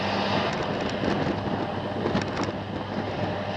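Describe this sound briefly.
John Deere combine harvester cutting wheat with a tractor and grain trailer running alongside.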